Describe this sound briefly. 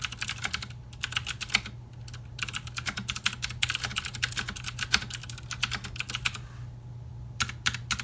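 Cherry MX Blue switches on a full-size Ducky One Two Skyline mechanical keyboard clicking under fast two-handed typing. The keystrokes come in quick runs broken by short pauses.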